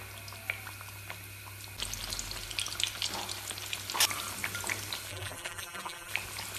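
Besan-batter-topped naan shallow-frying in hot oil on a medium flame: a steady sizzle with scattered crackles and pops, and one sharper pop about three and a half seconds in.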